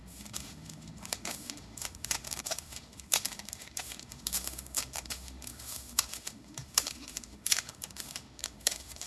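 Thin OPP plastic photocard sleeves being peeled open and crinkling as the cards are pulled out of them, a steady run of irregular sharp crackles.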